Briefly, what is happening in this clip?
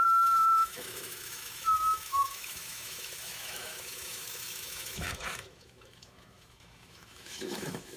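Someone whistling a slow, wandering tune, one clear note at a time, over a steady hiss.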